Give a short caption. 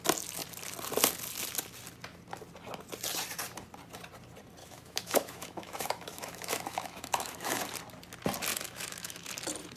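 Funko Mystery Mini blind-box packaging being opened by hand: cardboard and the inner wrapper crinkling, rustling and tearing in irregular crackles.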